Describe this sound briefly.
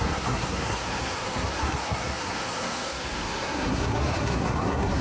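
Wind blowing across the microphone.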